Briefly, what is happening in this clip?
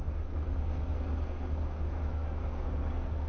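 Volvo FH12 480 truck's 12-litre straight-six diesel engine pulling at road speed, heard inside the cab as a loud, steady low drone with tyre and road noise.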